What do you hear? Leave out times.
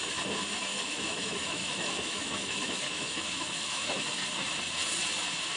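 Band sawmill blade running steadily through a log, lengthwise along the grain: an even, continuous high hiss of the blade in the wood.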